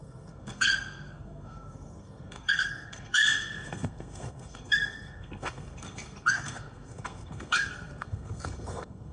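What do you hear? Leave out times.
A small dog giving about seven short, high-pitched whines and yips, each dropping slightly in pitch.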